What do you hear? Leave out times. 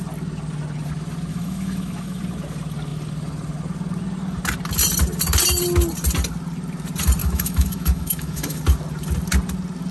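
Boat motor running steadily at trolling speed, a constant low hum.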